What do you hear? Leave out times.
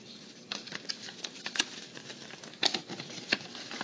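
Paper leaflet being handled, unfolded and folded: bursts of rustling and crinkling with quiet pauses between, and a few sharp snaps of the paper.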